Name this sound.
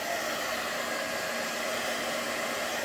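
hair dryer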